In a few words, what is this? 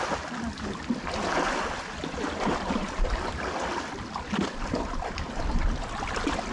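waves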